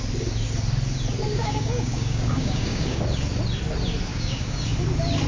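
Outdoor birdsong: a bird repeats short, high, falling notes about three times a second from a second or so in, with faint fowl-like clucking calls lower down and a steady low rumble underneath.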